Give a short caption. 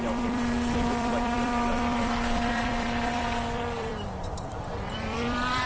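Radio-controlled model airplane's motor and propeller running with a steady buzzing drone.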